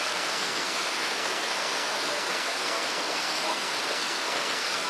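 Heavy rain falling, a loud, steady, even hiss of rain on the ground and surfaces.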